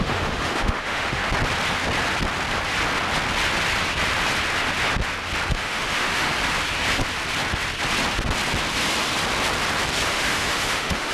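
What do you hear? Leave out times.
Wind buffeting the microphone of a fast-moving boat, over a steady rush of water and motor noise, with a few brief knocks.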